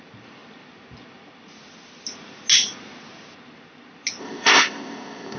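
A few sharp clicks from someone working a computer at a desk close to the microphone. The two loudest are about two seconds apart, each with a fainter click shortly before it, and a weaker one comes near the end.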